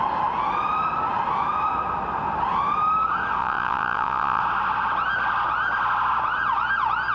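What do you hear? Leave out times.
Emergency vehicle sirens wailing in slow rising sweeps.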